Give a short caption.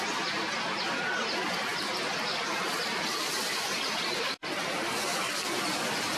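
Steady outdoor background hiss with a few faint bird chirps.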